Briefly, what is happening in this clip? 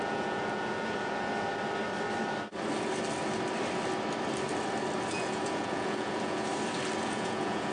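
Whole squid in ginger miso marinade sizzling as it fries in a pan, over a steady mechanical hum with a few held tones.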